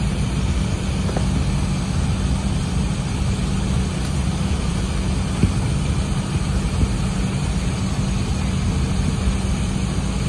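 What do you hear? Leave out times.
Steady low rumble of an Airbus A380's engines and air system heard inside the passenger cabin while the aircraft taxis.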